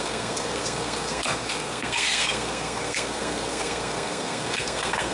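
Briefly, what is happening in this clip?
Kitchen knife tapping and scraping on a wooden cutting board while trimming wet pufferfish skin: a scattering of sharp clicks.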